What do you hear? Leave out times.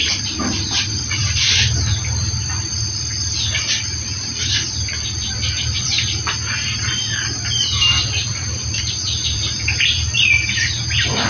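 Steady high-pitched drone of insects with birds chirping now and then, over short clicks and crunches of cats chewing dry kibble on a tiled floor.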